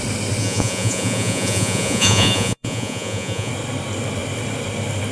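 Martabak parcels deep-frying in hot oil in a wok, a steady sizzle. A metallic clink rings out about two seconds in, and the sound cuts out for an instant just before three seconds, then the sizzle goes on.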